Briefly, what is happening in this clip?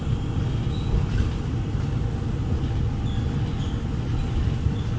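Steady low rumble of a moving Philippine National Railways commuter train, heard from inside the passenger car.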